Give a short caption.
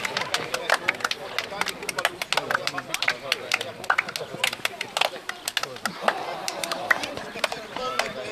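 Footballers slapping and shaking hands as the teams file past each other.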